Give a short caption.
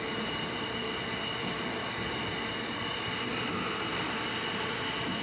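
Seoul Subway Line 9 express train running at steady speed, heard from inside the car: a continuous rumble of wheels on rail with a steady whine over it and a few sharp clicks.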